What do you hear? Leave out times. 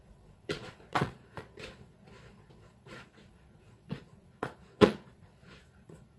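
Hands pressing and slapping soft scone dough in a plastic mixing bowl: an irregular run of short, soft knocks and pats of dough and bowl.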